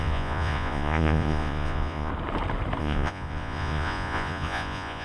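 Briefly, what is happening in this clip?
Mountain bike rolling along a dirt singletrack: steady wind buffeting on the microphone over the rumble of the tyres.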